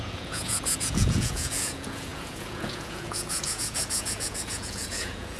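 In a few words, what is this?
cat food bag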